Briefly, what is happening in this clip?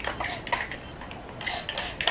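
Hand-pump spray bottle spritzing water onto hair: a string of short, faint, irregular sprays and trigger clicks.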